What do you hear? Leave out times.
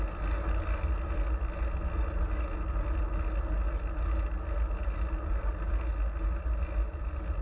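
Steady rush of wind and road rumble on a GoPro Hero4's microphone carried along on a moving fixed-gear bicycle, loud and heaviest in the low rumble.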